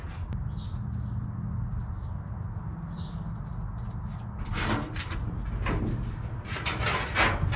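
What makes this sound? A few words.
car battery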